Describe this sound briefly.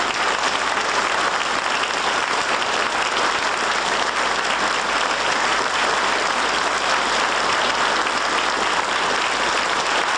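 Concert hall audience applauding.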